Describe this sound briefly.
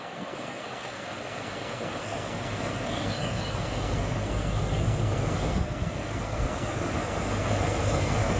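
Class 43 HST diesel train (InterCity 125 power cars with MTU V16 engines) approaching and running past along the platform.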